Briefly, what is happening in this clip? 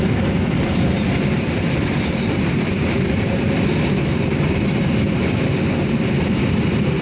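Diesel-hauled passenger train passing close by.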